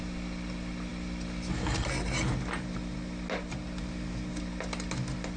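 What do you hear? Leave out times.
EICO signal tracer's speaker putting out a steady low hum and background noise while its RF probe rests on a tube pin.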